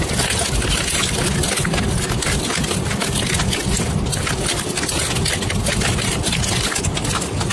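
Paper banknotes handled and sorted by hand: faint, quick paper rustles and light taps as bills are picked up and stacked.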